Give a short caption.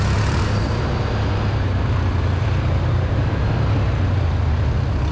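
A Can-Am 1000's V-twin engine running steadily, with a constant low engine note and road noise for the whole stretch.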